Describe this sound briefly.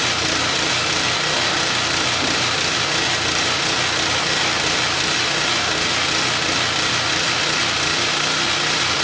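Pressure washer running, its water jet spraying onto a large steel gear: a steady loud hiss over the hum of the washer's pump motor.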